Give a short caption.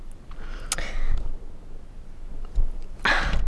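Handling and rustling noise right at a phone's microphone.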